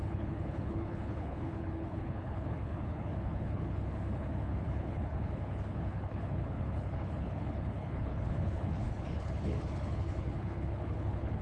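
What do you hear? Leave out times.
New Flyer XD40 Xcelsior diesel city bus running, a steady low drone.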